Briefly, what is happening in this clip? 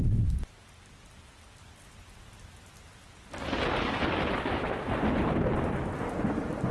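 Thunderstorm.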